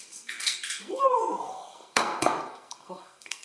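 One sharp clack of kitchenware against a ceramic mixing bowl a little over one and a half seconds in, after an excited 'woo!'.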